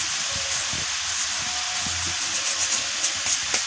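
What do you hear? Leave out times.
Palms rubbing together to crush ajwain (carom seeds) over a bowl of batter, making a soft dry rasping with a few faint ticks, over a steady background hiss.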